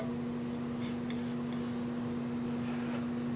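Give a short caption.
Palette knife scraping and tapping as it spreads thick acrylic paint on a small wood panel: faint scratchy strokes and scattered light ticks. A steady electrical hum runs underneath.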